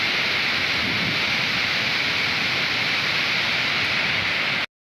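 Flooded mountain river rushing in a steady, even torrent, a stream in spate. The sound cuts off suddenly near the end.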